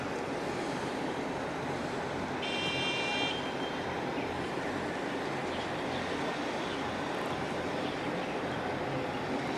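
Steady low mechanical rumble of engines and traffic. About two and a half seconds in, a short high whistle-like tone sounds for under a second.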